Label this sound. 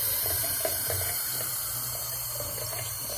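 water tap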